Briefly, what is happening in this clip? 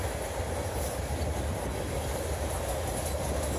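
A freight train of covered hoppers, tank cars and autorack cars rolling past close by, with a steady rumble of steel wheels on rail.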